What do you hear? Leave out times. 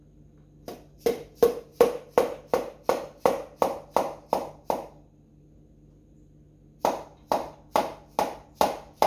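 Piston being driven down into a cylinder bore of a Holden 253 V8 block with a rubber mallet.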